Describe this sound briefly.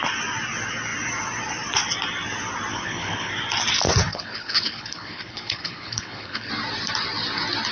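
A cat's paw batting at a gecko on a hard tile floor.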